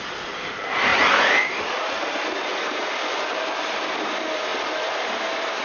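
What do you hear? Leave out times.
Electric paddle mixer stirring mortar in a plastic bucket.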